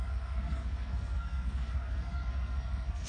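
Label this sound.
diesel locomotive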